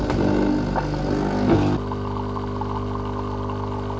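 Philips bean-to-cup espresso machine starting a cup: a short beep as the button is pressed, the bean grinder running for about two seconds, then a steady hum from the brewing pump as coffee pours into the mug.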